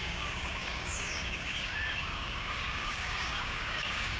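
Outdoor ambience: a steady hiss over a low rumble, with a few short bird chirps and whistles, the clearest a high falling whistle about a second in.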